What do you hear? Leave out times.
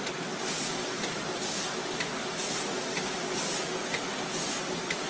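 Infeed conveyor of a PFM Hurricane flow wrapper running.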